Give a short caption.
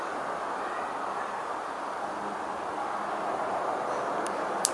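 Steady background noise with no clear source.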